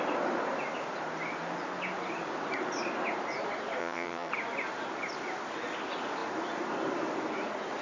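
Small birds chirping in many short, quick calls over a steady outdoor background noise.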